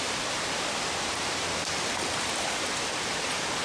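Steady rushing hiss of a small stream's flowing water, with one sharp click about one and a half seconds in.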